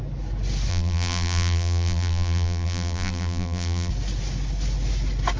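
Steady low hum of a car idling, heard from inside the cabin, with a short rustle about half a second in and a few faint clicks.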